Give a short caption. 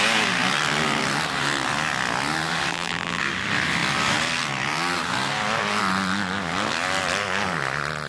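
Motocross dirt bike engines revving hard as the bikes race past, the pitch rising and falling over and over with the throttle.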